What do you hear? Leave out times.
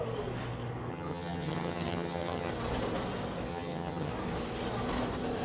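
Beetleweight combat robots fighting: a steady motor drone from the robots runs under the whole stretch, with several sharp metal impacts as one robot is struck and pieces are knocked off it.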